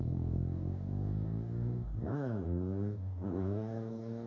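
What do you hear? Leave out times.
A Yamaha FZ-09's three-cylinder engine, running through an Akrapovic exhaust with the baffle in, revving hard and climbing in pitch through the gears with two shifts.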